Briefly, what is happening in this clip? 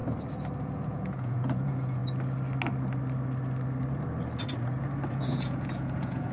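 Engine of a tracked armored combat vehicle running.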